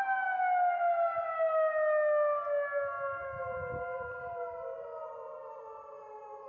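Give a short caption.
Outdoor civil defense warning siren wailing on its monthly test.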